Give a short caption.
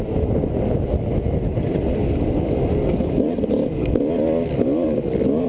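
Dirt bike engine heard close up from on board, revving up and dropping back again and again as the rider accelerates and shifts, over a heavy low rumble.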